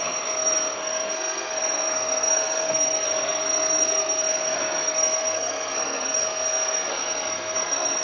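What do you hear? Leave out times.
Volta vacuum cleaner running steadily with a constant whine.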